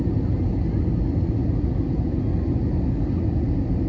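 Airbus A320 cabin noise on the landing approach: a steady low rumble of the engines and the airflow past the fuselage, heard from inside the passenger cabin.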